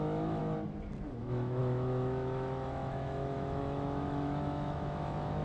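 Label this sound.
car engine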